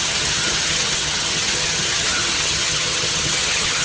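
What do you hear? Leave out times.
Chicken, egg and vegetables sizzling in a hot metal wok, stirred with a spatula that now and then clicks and scrapes against the pan.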